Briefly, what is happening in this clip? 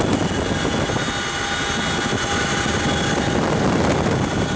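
Boeing CH-47 Chinook's twin rotors and turbine engines running loud during takeoff and climb, heard from inside the cabin, with a steady whine over the rotor noise. The level swells and eases a few times as the helicopter climbs.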